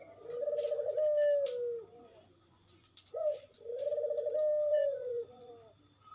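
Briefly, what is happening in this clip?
Barbary doves (burung puter) cooing over and over.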